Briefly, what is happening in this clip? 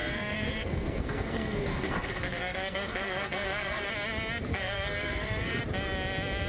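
Modena Engines 125 cc two-stroke KZ shifter kart engine at racing speed.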